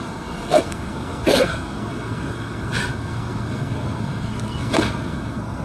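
Golf club swings: two sharp clicks of the clubhead striking, the first about half a second in and the second, the loudest, near the end, with a short breathy burst of noise just after the first.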